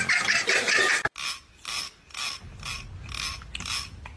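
Laughter in quick pulses for about the first second, cut off abruptly. Then a quieter run of evenly spaced scratchy rasping strokes, about two and a half a second, stopping near the end.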